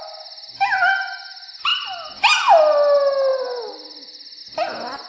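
A dog howling: a string of howls, each starting high and sliding down in pitch, over a steady high tone.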